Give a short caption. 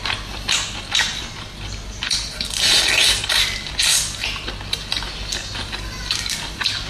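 Close-up eating of garlic steamed prawns: wet chewing and lip smacks, with many short clicks and crackles as the prawn shells are pulled apart by hand, and a few longer hissing slurps of the sauce.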